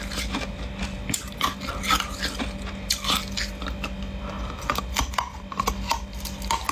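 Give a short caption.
Hard clear ice being bitten and chewed: a dense run of sharp, irregular crunching cracks as pieces are broken off a large block and crushed between the teeth. A faint steady hum lies underneath.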